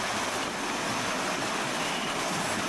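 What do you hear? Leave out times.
Rushing water of river rapids, a steady full hiss.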